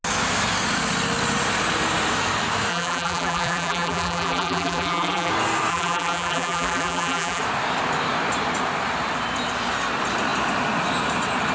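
City road traffic: cars and buses passing through a busy intersection, a steady roar of engines and tyres. The sound drops out for a split second just after the start.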